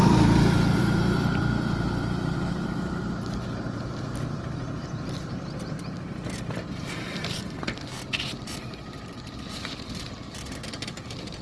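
A motorcycle engine passes close by at the start and fades steadily as the bike rides away down the dirt road. Scattered light clicks and crunches follow in the second half.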